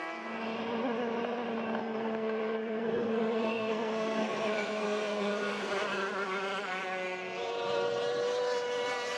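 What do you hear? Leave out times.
Racing outboard engines of tunnel-hull powerboats running at high revs at full speed.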